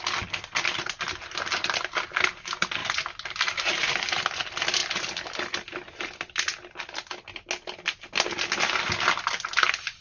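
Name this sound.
plastic bag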